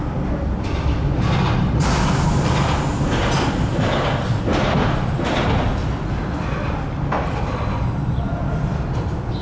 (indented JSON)
{
  "title": "lisbon, calcada do lavra - cable car station",
  "date": "2010-07-01 13:10:00",
  "description": "upper station of the tram. one waggon departing downwards, the other one arriving. echos of nearby construction workers in this narrow street.",
  "latitude": "38.72",
  "longitude": "-9.14",
  "altitude": "64",
  "timezone": "Europe/Lisbon"
}